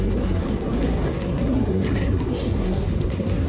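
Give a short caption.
Many rats scrambling over and inside a wire-mesh cage trap: a steady scratching and pattering of claws on the mesh and floor, with a few brief high squeaks, over a steady low hum.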